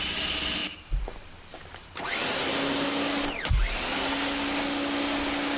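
CAT 1800 electric pressure washer running, its motor and pump humming steadily while water and foam spray. The sound breaks off about half a second in and comes back about two seconds in with a brief whine.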